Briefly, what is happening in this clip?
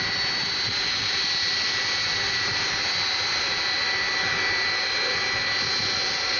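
Jet2holidays Boeing 757-200's Rolls-Royce RB211 turbofans running steadily as it taxis past at low power: a rushing hiss with a steady high whine that holds even throughout.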